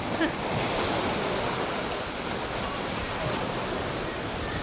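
Sea surf washing and breaking against a rocky shore, a steady rushing wash of water.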